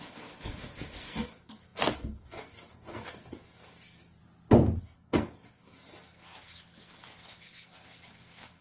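Cardboard kit box being opened: the lid slid off and white foam packing sheets handled, with rubbing and rustling and two loud thumps about four and a half and five and a half seconds in.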